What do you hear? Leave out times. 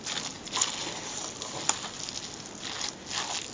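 A moist raw minced cod-and-vegetable mixture being mixed in a stainless steel bowl.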